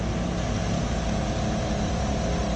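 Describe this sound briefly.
Euclid TC-12 crawler dozer's twin GM Detroit Diesel two-stroke engines running steadily under load as it pushes dirt with its blade.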